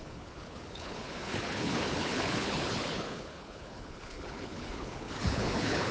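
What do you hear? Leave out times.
Small waves breaking on a sandy beach, each one surging up and washing in.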